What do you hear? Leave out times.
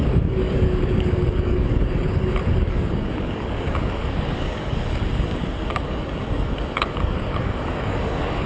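Wind rushing over a bike-mounted camera's microphone while cycling, with the low rumble of riding over pavement and a few sharp clicks and rattles over bumps.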